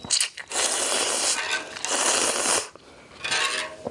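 A person slurping instant ramyeon noodles up from chopsticks: three long, loud, hissing slurps with short pauses between.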